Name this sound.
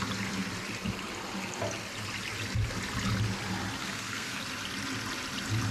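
sink water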